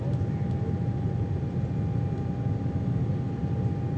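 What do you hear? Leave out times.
Cabin noise of an Embraer E190 climbing after takeoff, its General Electric CF34-10E turbofan engines giving a steady deep rumble with one thin steady whine on top, heard from a seat over the wing.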